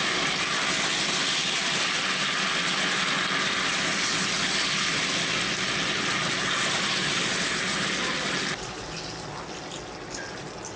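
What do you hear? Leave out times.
A thick curry simmering in a steel pot.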